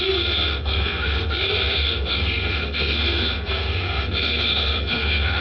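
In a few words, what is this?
breathing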